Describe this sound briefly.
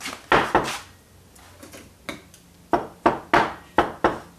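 Scattered knocks and clinks of kitchen utensils and dishes being handled at a stovetop.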